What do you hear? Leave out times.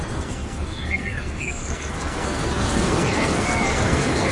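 Outdoor nature ambience.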